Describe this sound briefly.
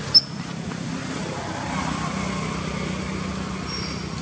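A steady low motor hum.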